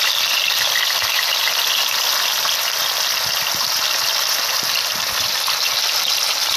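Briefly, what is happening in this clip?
Small parrot fish pieces shallow-frying in hot oil in a heavy black pan: a steady sizzle with scattered small pops and crackles.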